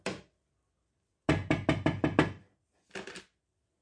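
Hard knocks: two single strikes, then a quick run of about seven, then two more near the end.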